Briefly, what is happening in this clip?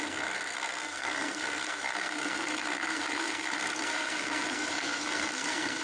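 Steady riding noise picked up by a rear-facing, seatpost-mounted Cycliq camera on a road bike moving over asphalt: an even hum with a light rattle, holding steady throughout.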